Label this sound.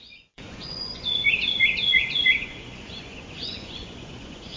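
songbird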